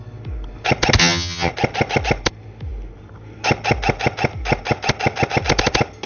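ASG CZ Scorpion EVO 3 A1 airsoft electric gun firing: a string of rapid shots about half a second in, then a longer run of quick, evenly spaced shots, about eight a second, through the middle, each shot a sharp mechanical clack of the gearbox cycling.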